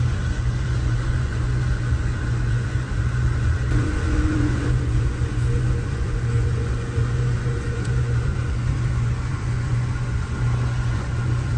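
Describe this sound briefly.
Car on the move: a steady low drone of engine and road noise.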